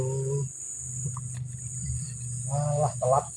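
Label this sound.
insects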